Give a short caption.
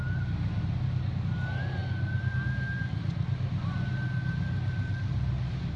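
A small motorboat's engine running steadily while backing out in reverse, with a thin high whine that holds, breaks off and comes back several times.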